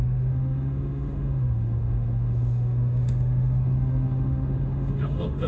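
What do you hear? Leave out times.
Car engine and road noise heard from inside the cabin while driving.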